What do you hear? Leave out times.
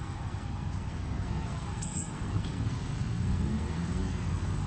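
Roadside traffic noise.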